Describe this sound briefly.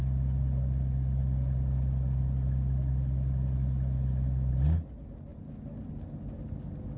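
Inline-six engine of a 1982 Ford F150 droning steadily at an even cruising speed, heard from inside the cab.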